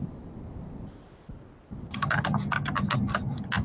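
A quick, uneven run of about a dozen computer keyboard keystrokes, starting about halfway in and lasting under two seconds.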